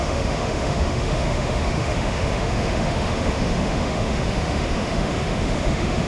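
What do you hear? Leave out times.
Waterfall cascade: white water pouring over a rock ledge and churning between boulders, a steady rushing noise with a deep rumble underneath.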